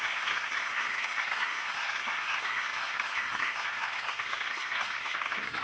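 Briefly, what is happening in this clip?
Audience applauding, starting suddenly and going on steadily.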